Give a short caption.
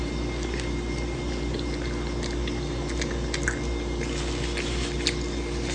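A person biting into and chewing a soft pita wrap.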